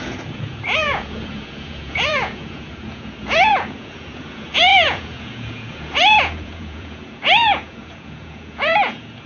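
A very young kitten mewing: seven short cries in a steady row, a little over one a second, each rising then falling in pitch. It is crying for its mother now that the comforting hand has been taken away.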